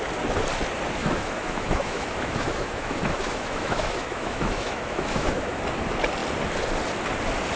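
Ocean surf breaking and washing up the beach, with wind gusting on the microphone.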